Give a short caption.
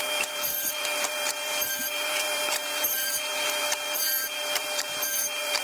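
Table saw with a quarter-inch groove blade starting up and running with a steady whine while a pine hive-body board is pushed through to cut a divider groove.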